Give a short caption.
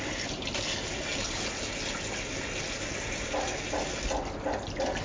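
Cold tap water running into a stainless steel sink, splashing over hard-boiled eggs being cooled and peeled under the stream.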